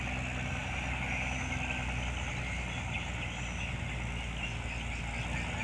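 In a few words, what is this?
boat engine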